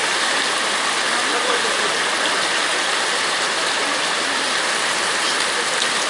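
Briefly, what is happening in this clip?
Small snow-fed mountain stream flowing over rocks: a steady, even rushing of water.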